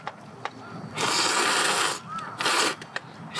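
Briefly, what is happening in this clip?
A man slurping thick ramen noodles.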